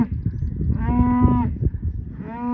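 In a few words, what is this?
cattle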